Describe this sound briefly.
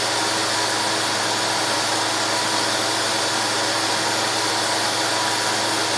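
A film projector's motor and cooling fan running: an even whir with hiss and a constant hum that never changes.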